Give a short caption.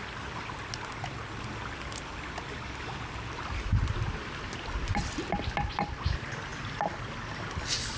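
Wooden pestle pounding garlic and red chillies in a wooden mortar.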